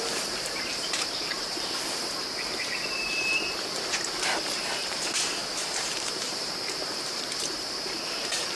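Steady high-pitched drone of forest insects, with scattered light clicks and snaps and one brief whistled note about three seconds in.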